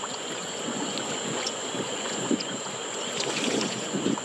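Water from a drinking fountain's spout running and splashing into its stainless steel basin while a man drinks from it. A thin steady high whine runs underneath.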